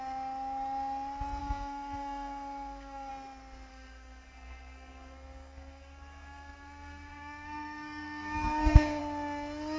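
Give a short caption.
EMAX 2805 2850 kV brushless motor and 4.5×4.5 propeller of a small RC foam jet whining in flight.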